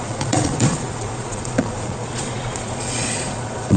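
Three short, sharp clicks and knocks as a stainless-steel gas booster tank is hooked onto the side of a flame-polishing machine's metal housing, about half a second in, just under a second in and near two seconds, over a low steady hum.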